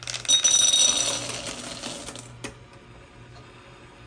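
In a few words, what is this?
chocolate chips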